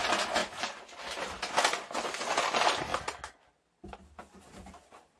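Packaging being opened by hand: plastic or paper crinkling and rustling densely for about three and a half seconds, then a few scattered light rustles and clicks.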